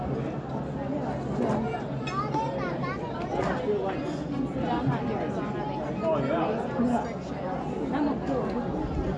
Soundscapes > Urban
Salamanca 26 May 2024 ext cafes and streets 01
People dining and talking in outdoor cafes in Salamanca, Spain in 2024. Recording device: Samsung smartphone.
outdoor-cafe, Spain, diners, Salamanca